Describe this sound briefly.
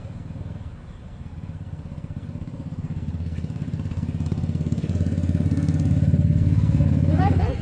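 Road traffic going by.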